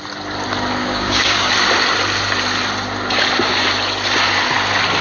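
Pond water poured from a dipper into a barrel filter chamber, splashing down onto the biological filter media. The splash is loudest from about a second in to about three seconds in, then eases off, over a steady low hum.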